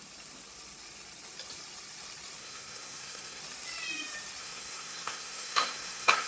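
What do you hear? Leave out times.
Masala sizzling in a non-stick pan over a low-to-medium gas flame, a steady hiss that slowly grows louder.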